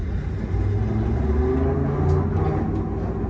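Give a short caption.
Drone of a 1928 Kawasaki-built wooden tram's nose-suspended traction motors and gears, heard from inside the cab over a low rumble of the wheels on the rails.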